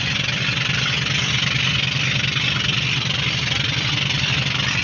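Outrigger boat (bangka) engine running steadily under way, with a fast even beat and a steady rush of wind and water over it.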